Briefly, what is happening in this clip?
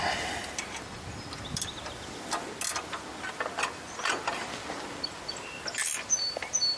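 About a dozen sharp, irregular clicks and taps from hands working the clamp of a Tilmor spyder cultivator disc on a two-wheel tractor toolbar while its angle is set and its bolt tightened.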